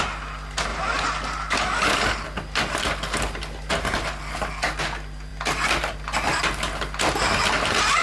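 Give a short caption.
New Bright Ram RC monster truck's battery-powered motor whirring as it drives back and forth over a patch of loose plastic bottle caps, with irregular clattering and clicking throughout as the caps are knocked about under its tyres.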